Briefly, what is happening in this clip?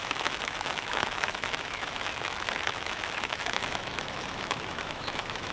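Rain falling on a tarp shelter overhead, a dense stream of drop strikes.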